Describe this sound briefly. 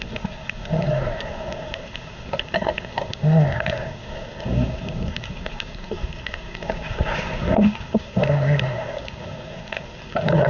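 Muffled sea water sloshing and splashing around an action camera's waterproof housing at the surface.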